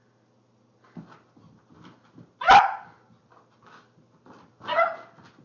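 Italian Greyhound barking twice, two sharp barks about two seconds apart, with softer short sounds between them.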